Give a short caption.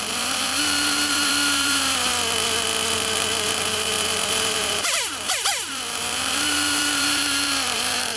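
HYPER 28 nitro engine of an RC buggy running while its three-needle carburettor is being tuned.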